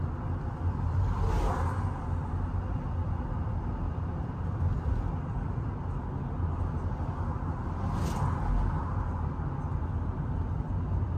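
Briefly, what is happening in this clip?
Steady low rumble of a car's engine and tyres on the road while driving.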